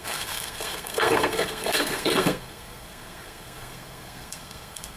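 Metal hand tools rattling and clinking as screwdrivers are rummaged through and swapped, for about two and a half seconds, followed by a couple of faint clicks.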